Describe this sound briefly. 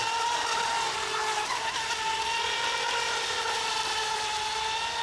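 Atomik Barbwire 17-inch RC speed boat's brushless electric motor at high throttle.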